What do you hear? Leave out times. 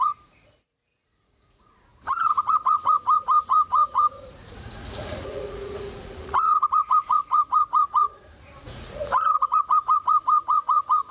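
Zebra dove (perkutut) singing.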